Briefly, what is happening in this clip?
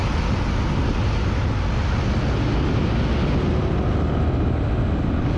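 Steady vehicle running noise, an unbroken rumble that holds at one level throughout.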